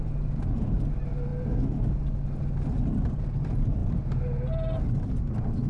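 Cessna 207's six-cylinder piston engine running at low power while the plane rolls out on a dirt strip, with rough rumbling from the landing gear on the uneven surface. A short wavering tone sounds twice, about a second in and again near the end.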